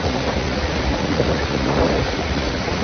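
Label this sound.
wind and surf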